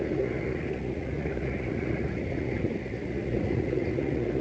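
H0-scale model locomotive running along the track, heard from the camera riding on it: a steady rumble and rattle of its motor and wheels on the rails.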